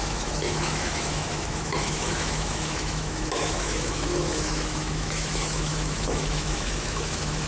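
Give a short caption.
Chana dal and mutton sizzling as they fry in a wok, stirred with a wooden spatula that knocks against the pan a few times.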